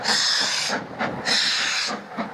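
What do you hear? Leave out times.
Steam locomotive working a train.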